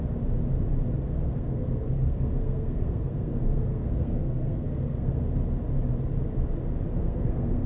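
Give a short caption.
Renault Zoe electric car driving along a road: a steady low rumble of tyres and wind, with no engine note.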